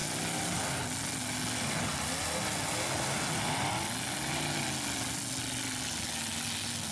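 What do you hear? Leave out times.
Several demolition derby cars' engines running at once, revving up and falling back again and again over a constant loud din.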